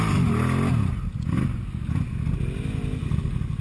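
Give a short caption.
Can-Am Outlander 1000's V-twin engine revved hard in repeated bursts while the ATV churns in deep swamp mud, dropping back to idle between.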